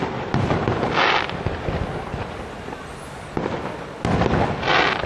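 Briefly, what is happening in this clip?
Fireworks display.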